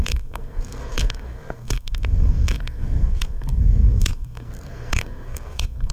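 Close-mouth kisses on a Tascam recorder's microphones: crisp lip smacks, a little more than one a second, with low breath and handling rumble between them.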